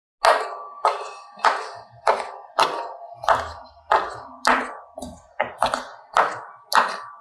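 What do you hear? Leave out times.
Silicone pop-it fidget toy bubbles being pressed through one by one, each giving a sharp pop with a short ring.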